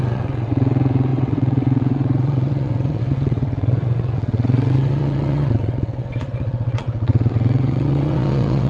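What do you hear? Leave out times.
Single-cylinder ATV engine running on a dirt trail.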